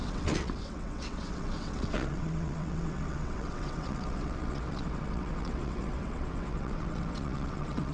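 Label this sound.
forklift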